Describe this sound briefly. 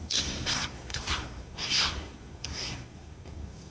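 Draughts pieces being moved and set down on a wooden board: a series of sharp clicks, about six in all.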